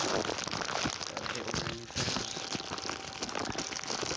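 A plastic bubble mailer crinkling and rustling loudly as hands open and handle it close to the microphone, a dense run of small crackles that eases briefly about two seconds in.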